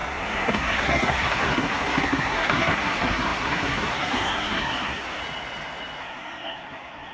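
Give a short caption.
Allegro electric Pendolino express train passing at speed: a rush of wheel and rail noise with low rumble.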